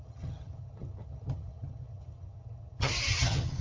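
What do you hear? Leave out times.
AMC 304 V8 of a 1972 Jeep Commando on a cold start.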